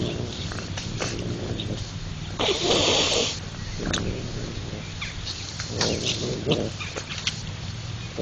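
Cat eating a whole raw fish: chewing with many small crunching clicks. A louder noisy burst lasting under a second comes about three seconds in.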